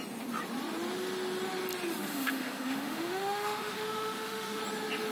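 A motor running with a steady whine, its pitch dipping about two seconds in, then rising and holding; a single sharp click sounds at the dip.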